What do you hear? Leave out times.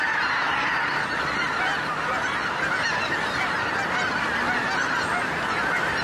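A large flock of wild geese calling together: a dense, continuous chorus of many overlapping honks.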